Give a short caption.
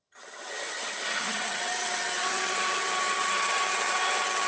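Chainsaw with a dime-tip carving bar running and cutting thin, shallow cuts into a block of wood, its pitch dipping and rising under load. The sound is broken by a few abrupt gaps.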